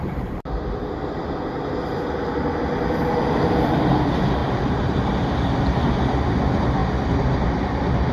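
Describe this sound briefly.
Electric multiple-unit trains running through a station below: a motor whine rising slowly in pitch as a train gathers speed.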